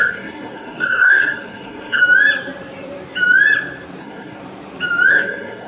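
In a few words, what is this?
kitten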